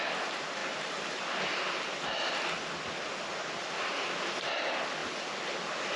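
A hiker breathing hard: three loud, breathy exhales about two and a half seconds apart, with quieter breaths and a faint hiss between them.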